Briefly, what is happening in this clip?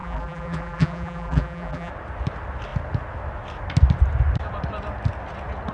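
Footballs being kicked on a grass pitch, short thuds at irregular intervals, under indistinct shouts and chatter of players and coaches.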